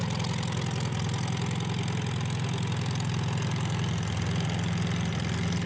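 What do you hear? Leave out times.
Volkswagen-based air-cooled flat-four aircraft engine of a Thatcher CX4 running at idle with the propeller turning.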